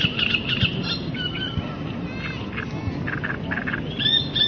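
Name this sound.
frog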